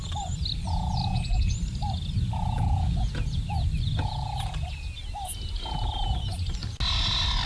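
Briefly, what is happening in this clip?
Wild birds calling in the bush.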